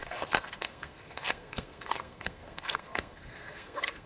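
Stiff, glossy Topps Chrome baseball cards being flipped through by hand, each card snapping and sliding off the next. It makes an irregular string of sharp clicks with soft rustling between them.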